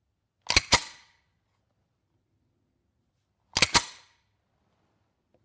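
A CZ 75 semi-automatic pistol's action clacking twice, about three seconds apart. Each time there are two sharp metallic clicks in quick succession with a brief ring-out.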